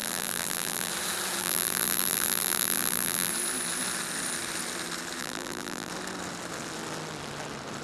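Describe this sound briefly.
F450 quadcopter's motors and propellers humming steadily, heard close up from the camera on board as the craft descends.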